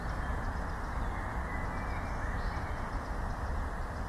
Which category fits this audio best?
Soundscapes > Nature